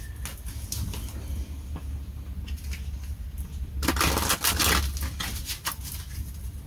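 A deck of cards being handled and shuffled by hand: a quick run of soft card flicks about four seconds in, then a few lighter clicks, over a faint low hum.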